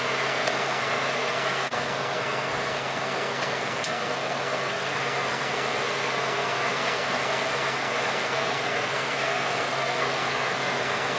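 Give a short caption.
A pickup truck's engine idling steadily with its hood open, running as the donor vehicle for a jump-start, with a few faint clicks.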